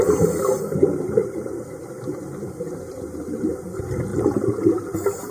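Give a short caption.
Scuba diver's exhaled air bubbling from the regulator underwater, in repeated swelling bursts like breaths.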